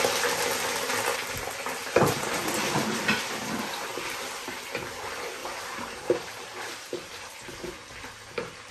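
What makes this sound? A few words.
frying food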